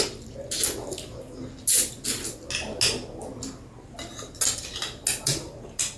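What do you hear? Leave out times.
Close-up eating sounds: irregular sharp clicks and smacks of chewing, lips and finger-licking, with a metal spoon knocking and scraping a plate of rice.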